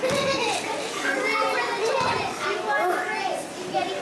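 Many children's voices chattering and calling out at once, no single clear speaker, with two low thumps, one just after the start and one about halfway through.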